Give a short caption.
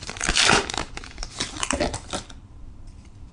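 A baseball card pack wrapper torn open by hand.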